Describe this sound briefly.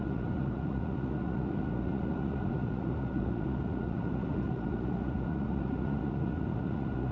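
Boeing 737-800 cabin noise in flight, heard by the over-wing window: the steady rush of its CFM56 turbofan engines and airflow, with a steady high whine and a low hum.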